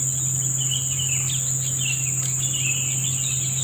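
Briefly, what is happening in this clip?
Steady high-pitched drone of forest insects, with scattered short chirps and warbling calls throughout and a low steady hum underneath.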